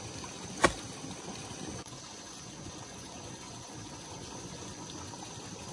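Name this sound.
knocking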